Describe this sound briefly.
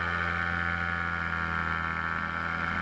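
Paramotor engine and propeller running at a choppy, pulsing low throttle.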